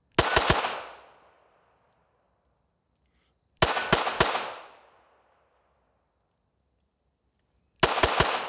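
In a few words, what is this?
pistol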